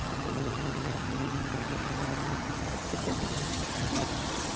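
Holden Commodore station wagon creeping forward through shallow floodwater, its engine running at low speed with a steady low hum. There is a small knock about three seconds in.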